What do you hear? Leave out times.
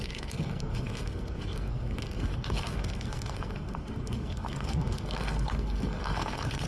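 Clear slime mixed with snowflake-shaped holographic sequins, stretched and squeezed by hand, making dense crunchy, crinkling crackles.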